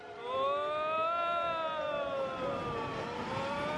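Ride noise on the Expedition Everest roller coaster: a loud, siren-like wail that rises and falls in pitch, swelling about half a second in, sinking through the middle and rising again near the end.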